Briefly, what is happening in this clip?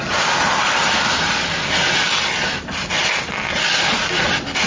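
Kitchen knife tapping and scraping on a wooden cutting board in scattered knocks while cutting up webfoot octopus.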